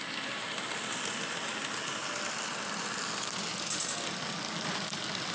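N scale model train running along the layout track: a steady hissing rumble of wheels and motor, with scattered sharp clicks from about halfway through.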